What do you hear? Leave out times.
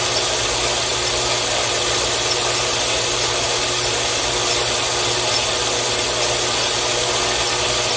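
Power hacksaw running and cutting through a thick round metal bar.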